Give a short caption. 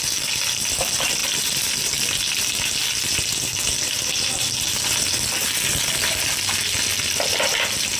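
Cumin seeds, chopped garlic and green chillies sizzling in hot oil in a frying pan, a steady frying hiss.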